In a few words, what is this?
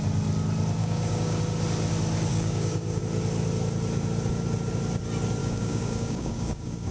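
motorboat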